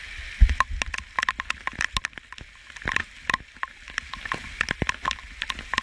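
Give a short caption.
Heavy tropical rain: a steady hiss of rainfall and runoff splashing into buckets.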